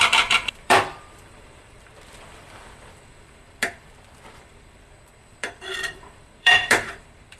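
Metal ladle scraping and knocking against the inside of a pot of thickening milk, stirred and scraped off the walls so it doesn't stick and burn. A quick run of scrapes comes first, then a sharp knock about half a second in, and a few separate clinks later, two close together near the end.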